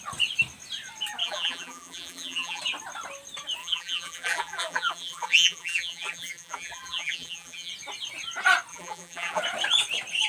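Birds calling in a continuous stream of short, high, falling chirps, with clucking mixed in.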